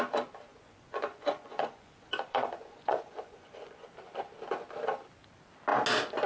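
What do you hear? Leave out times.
Irregular light metallic clicks and clinks of hand work with a screwdriver, undoing screws on a moped's bodywork.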